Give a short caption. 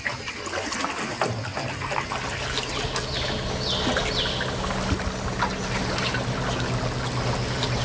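Lagoon water lapping and trickling.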